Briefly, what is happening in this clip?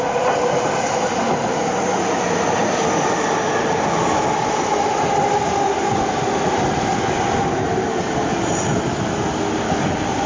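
Chuo-Sobu local line electric commuter train pulling into the platform and braking to a stop, its motor whine falling slowly in pitch as it slows, over wheel and rail noise. Wind buffets the microphone.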